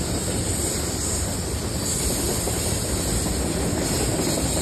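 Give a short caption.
Freight cars rolling past, a steady rumble and rattle of wheels on the rails.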